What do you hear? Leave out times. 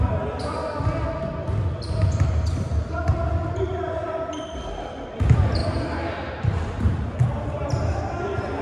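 Basketball bouncing and being dribbled on a hardwood gym floor during play, with repeated knocks echoing in a large hall.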